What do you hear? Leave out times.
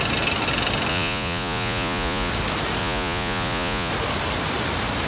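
Steady rush of water through a canal lock's sluices.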